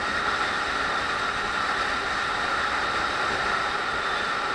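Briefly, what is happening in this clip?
A Honda MSX125's single-cylinder 125 cc engine and wind noise, heard from a camera mounted on the moving motorcycle, as it is ridden at a steady cruise.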